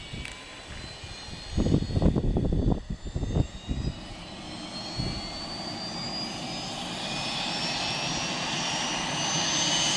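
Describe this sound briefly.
Twin rear-mounted turbofan engines of a business jet running on the ground.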